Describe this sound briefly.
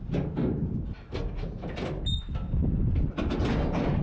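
A steel cattle crush rattling and clanking, with a string of sharp metal knocks as a cow shifts inside and the gates are worked.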